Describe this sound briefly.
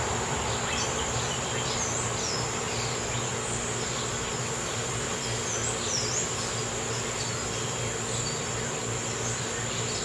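Steady, high-pitched trilling of insects throughout, with a few faint, short, high chirps.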